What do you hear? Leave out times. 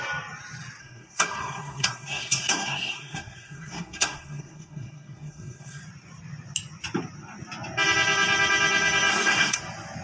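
Sharp metallic knocks and clanks from work on a steel concrete-pipe mould, over a low steady machinery rumble.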